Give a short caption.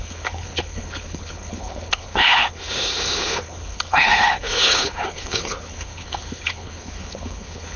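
Close-miked eating sounds.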